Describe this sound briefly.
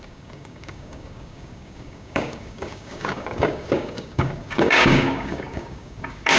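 Unboxing of the figure's box and packaging.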